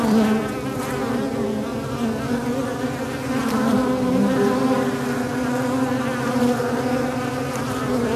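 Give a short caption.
Many bees buzzing together in a steady, droning hum.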